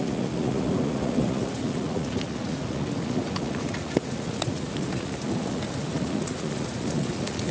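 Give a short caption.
Steady rain falling.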